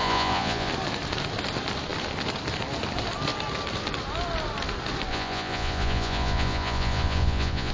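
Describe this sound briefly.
Roadside spectators at a cycling race shouting, cheering and clapping as riders pass.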